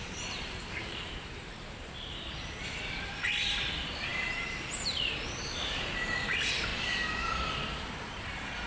Soundscapes > Urban
20250521 Castelbuono morning pt3
recorded with an Oppo A9 mobile phone between 7:20 and 7:30 a.m. in Piazza Margherita in Castelbuono (PA) on 22 March 2025. The chirping of swallows can be heard. The cries of blackbirds, pigeons and other birds. A few cars pass through the square. One hears the voices of passers-by in the distance. Meowing of stray cats. Employees of the bakery overlooking the square move chairs and tables. The bell of the clock tower strikes the hours.
town, freesound20, birds